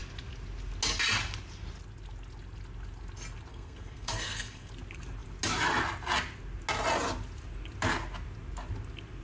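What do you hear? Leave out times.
Pot of chicken curry simmering on the stove: the thick sauce bubbling and sizzling.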